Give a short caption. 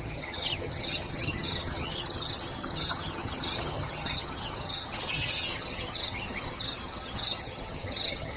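Bushveld dawn ambience.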